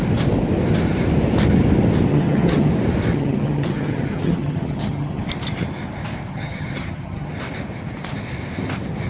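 Wind rumbling on the microphone, strongest one and a half to two and a half seconds in and easing off in the second half, with faint scattered crackles and ticks.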